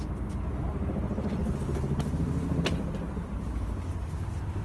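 A motor vehicle running past: a steady low rumble with an engine hum that swells in the middle. A single sharp click comes about three seconds in.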